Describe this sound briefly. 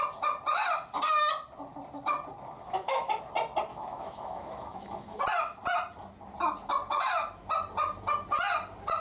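Domestic hen cackling 'petok-petok': several bouts of rapid repeated clucks.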